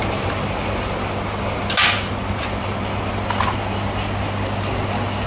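A single sharp knock from handling parts of a dismantled brush-cutter engine, about two seconds in. A couple of faint clicks follow, over a steady low hum.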